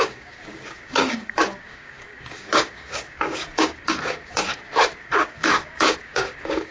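Knife chopping food on a wooden cutting board: a run of sharp knocks, about two a second, starting about a second in.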